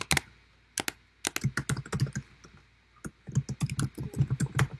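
Typing on a computer keyboard: a few single keystrokes in the first second, then a quick run of key clicks, and a longer, denser run from a little past the middle until near the end.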